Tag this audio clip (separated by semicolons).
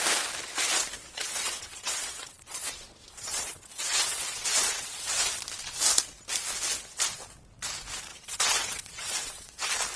footstep; footsteps; gravel; leaflitter; step; steps; walk; walking